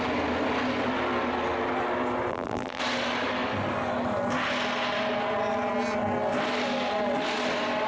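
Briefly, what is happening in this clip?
Several shaojiao, the long brass horns of a Taiwanese temple procession, blown together in long overlapping drones at different pitches, the notes shifting several times.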